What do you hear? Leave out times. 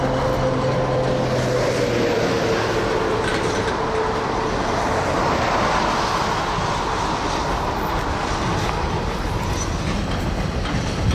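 Container wagons of a long freight train rolling past.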